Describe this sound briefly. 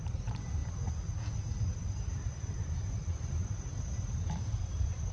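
A steady, high insect drone over a loud, uneven low rumble, with a few faint clicks.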